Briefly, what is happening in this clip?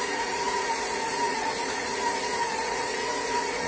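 KitchenAid bowl-lift stand mixer running steadily with its dough hook kneading pasta dough: an even motor hum with a steady whine.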